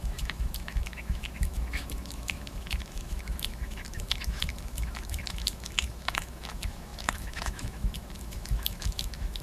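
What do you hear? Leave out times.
Yorkshire terrier puppy chewing and licking minced raw meat, close to the microphone: a run of irregular small mouth clicks and smacks with no steady rhythm.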